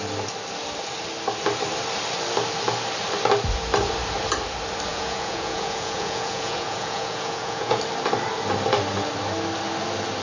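Chopped spinach sizzling in hot oil in a stainless-steel kadai while a steel spoon stirs and turns it, the spoon clinking and scraping against the pan now and then.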